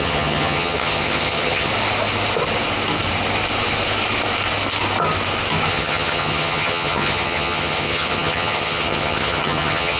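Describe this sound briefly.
Sliced onions sizzling in hot oil in a non-stick frying pan as they are stirred with a wooden spatula, with scattered light scrapes and taps of the spatula against the pan. The onions are at the softening stage, just starting to turn light brown.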